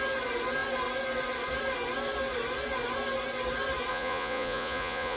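KitchenAid Professional 5 Plus stand mixer running at low speed (setting 2), its dough hook kneading rye bread dough in the final minute of kneading as caraway seeds are worked in. A steady motor hum, its pitch wavering slightly and regularly.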